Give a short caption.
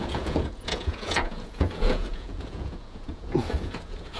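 Irregular knocks, clicks and scrapes of a steel wheel-arch repair panel being pushed and shifted into place by gloved hands on a car body.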